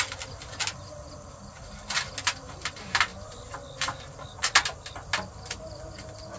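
Split-bamboo grilling sticks clacking and knocking together as they are handled and pulled apart: about ten sharp, irregular clacks over a quiet background.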